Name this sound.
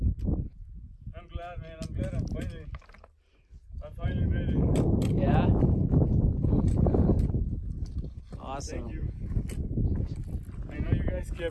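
voices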